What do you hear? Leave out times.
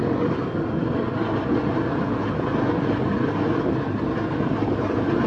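Motorcycle running at road speed, a steady engine-and-wind drone heard from the rider's own microphone.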